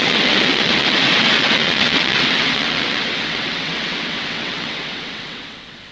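Rushing water over stream rapids, a steady dense rush that fades away gradually over the last few seconds.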